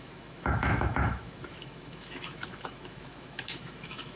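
Wooden spoon stirring thick cake batter in a stainless steel saucepan, with a quick run of four knocks of the spoon against the pan about a second in, then faint scraping.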